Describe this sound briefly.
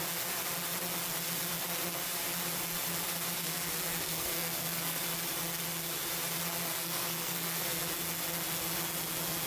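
Quadcopter drone's motors and propellers whirring steadily with a thin high whine over the hum.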